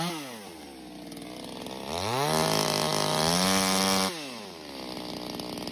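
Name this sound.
chainsaw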